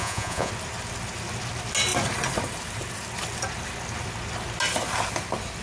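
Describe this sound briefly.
Metal spoon stirring kangkong and pork in a metal cooking pot, clinking and scraping against the pot several times, sometimes in quick runs.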